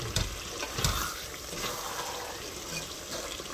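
Wooden spatula stirring and scraping minced meat and spinach in an aluminium pot, with a few knocks against the pot over a faint frying sizzle. The mix is being fried dry to drive off the last of its water.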